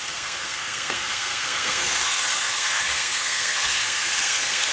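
Minced beef sizzling in a hot frying pan as it browns: a steady hiss that grows louder about two seconds in.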